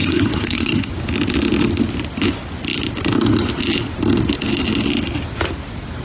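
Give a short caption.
Brause 511 steel pointed nib scratching across envelope paper in short, irregular strokes with pauses between.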